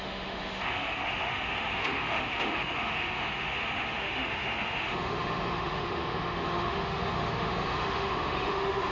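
Diesel engine of a Liebherr mobile crane running steadily. Its tone changes abruptly about half a second in and again about four and a half seconds in.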